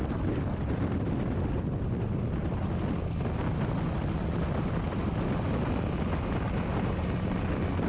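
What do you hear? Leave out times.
Steady wind rush buffeting the microphone of a motorcycle riding at road speed, with the motorcycle's engine running underneath.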